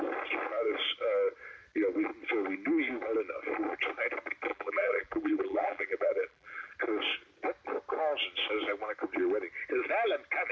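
Speech only: a man talking without pause, in a thin voice that lacks low bass, as over a call line.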